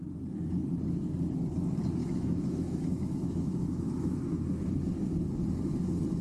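Kubota DC95 combine harvester's diesel engine and cutting and threshing machinery running steadily under load as it harvests rice, a deep drone that grows a little louder in the first second as the machine comes closer.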